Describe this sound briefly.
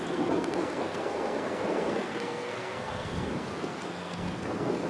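Heavy rain pouring steadily.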